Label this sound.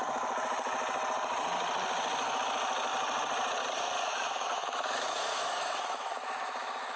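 motorcycle exhaust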